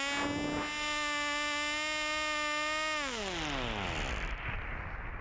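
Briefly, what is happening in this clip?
The sailplane's pylon-mounted motor and propeller buzz steadily.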